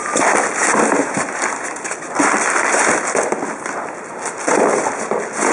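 Plastic wrap crinkling and cardboard rustling in several irregular bursts as a plastic-wrapped pump is packed back into its cardboard shipping box.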